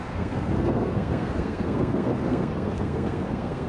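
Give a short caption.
A commuter train rumbling away with wind on the microphone.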